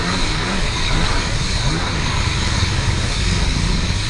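Personal watercraft (jet ski) engine running at speed, its pitch rising several times with the throttle, over the steady hiss of rushing water and spray.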